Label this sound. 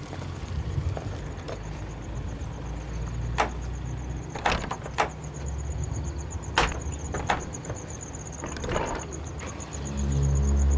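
sound effects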